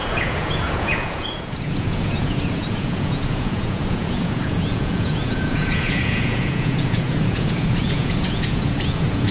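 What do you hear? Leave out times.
Wild birds singing: series of quick, repeated downward chirps.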